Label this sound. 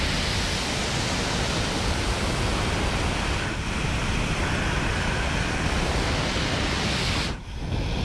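wind noise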